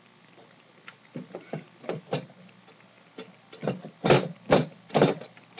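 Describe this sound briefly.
Bunk-bed frame pieces knocking and clunking together as they are fitted by hand.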